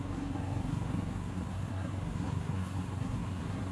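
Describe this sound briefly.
Gasoline engine of a tracked remote-control lawn mower running steadily while the mower cuts tall grass.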